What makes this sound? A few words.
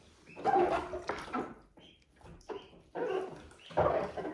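bath water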